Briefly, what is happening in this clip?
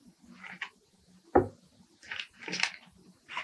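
Plastic packaging crinkling and rustling in irregular bursts as plastic-sleeved planners and covers are handled and moved, with a few soft knocks as items are set down on the table.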